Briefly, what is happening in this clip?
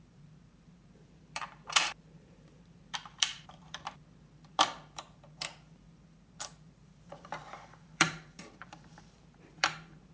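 Hard plastic parts of a MegaHouse Choco de Coin chocolate-coin making kit being handled: scattered sharp clicks and taps as pieces are set down and fitted.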